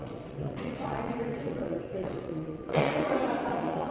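Indistinct voices of people talking, too unclear to make out words, growing louder about three seconds in.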